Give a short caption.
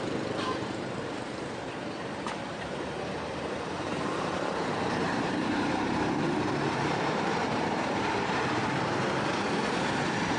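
Busy street traffic: motor scooters and a large tour coach running through an intersection.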